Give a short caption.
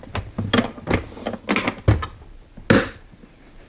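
Plastic ammo-box battery box being handled and its lid closed: a run of plastic knocks and clicks.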